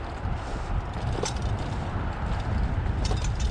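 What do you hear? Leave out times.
Mountain bike rolling fast down a dirt singletrack over dry leaves, with a steady wind rumble on the body-mounted camera's microphone, tyre noise and frequent clicks and rattles from the bike over bumps.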